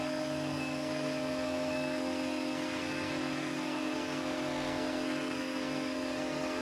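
Radio-controlled scale MD 500E helicopter hovering, its motor and rotor blades running at a constant speed with a loud, steady hum.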